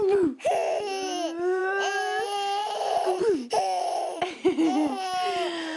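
A toddler laughing hard in a run of long, high-pitched peals of laughter, one after another with short breaths between.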